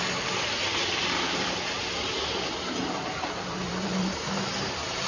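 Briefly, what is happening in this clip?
Model diesel train running on the layout's track.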